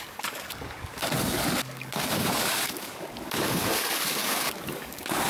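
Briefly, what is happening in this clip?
A flat-coated retriever leaping into seawater.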